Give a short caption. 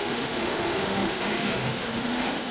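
LASKI F500H stump grinder running steadily under load, its cutter wheel grinding into an ash stump and throwing out wood chips.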